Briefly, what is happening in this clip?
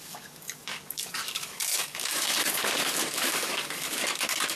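Close-up eating noise: a white food wrapper crinkling and rustling in the hands while food is chewed, in irregular bursts of crackling.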